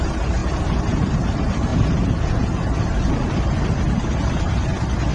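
Steady, deep outdoor noise of wind on a phone's microphone mixed with road traffic.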